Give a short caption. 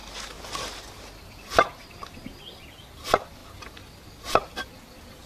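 A knife chopping a firm white vegetable stem on a wooden stump chopping block.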